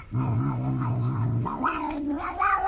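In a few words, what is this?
cat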